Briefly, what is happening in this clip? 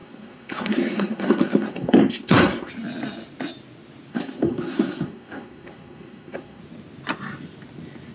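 Irregular rustling and light knocks from a phone being handled and moved while filming.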